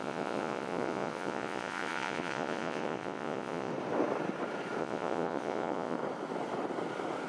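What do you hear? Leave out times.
Kubota DC-105X rice combine harvester running steadily while cutting rice, a continuous engine and threshing drone.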